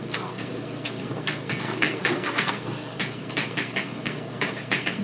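Chalk tapping and scratching on a chalkboard as it writes: a faint, irregular run of short clicks.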